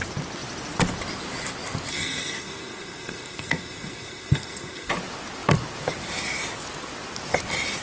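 Kitchen knife cutting raw beef on a wooden cutting board: irregular sharp knocks as the blade goes through the meat and hits the board, about nine of them, one much louder a little past the middle, with faint scraping between.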